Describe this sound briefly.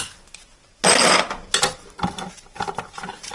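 Long bolts being backed out of a water pump motor's aluminium end cover with a nut driver, a long scraping, rubbing sound of tool and threads turning.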